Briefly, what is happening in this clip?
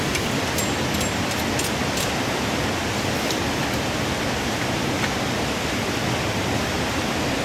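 Steady rushing of river water.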